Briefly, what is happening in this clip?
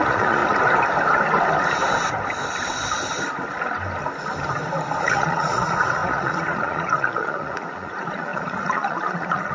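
Scuba divers breathing through regulators, picked up by an underwater camera: a steady gurgling rush of water and exhaust bubbles, with a few louder bursts of bubbles.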